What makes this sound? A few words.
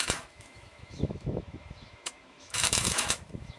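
welding arc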